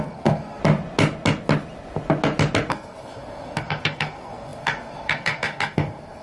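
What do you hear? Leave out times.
A plastic soap mould knocked again and again against a board to free a bar of cured olive-oil soap: about two dozen sharp knocks in quick bursts of a few at a time.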